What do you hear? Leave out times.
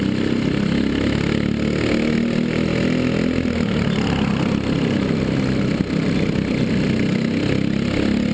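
Briggs & Stratton LO206 single-cylinder four-stroke kart engine running flat out at race pace, heard onboard, its revs rising and falling through the corners, with another kart close ahead.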